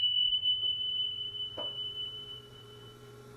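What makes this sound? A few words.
chime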